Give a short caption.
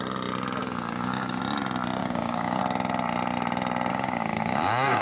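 9 cc engine of a radio-controlled Husky model plane idling steadily.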